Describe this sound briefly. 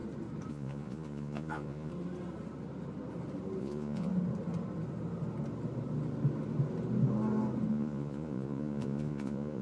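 Groceries and refrigerator parts being handled: scattered clicks and knocks of cartons and plastic being set down and moved, over a steady low background rumble.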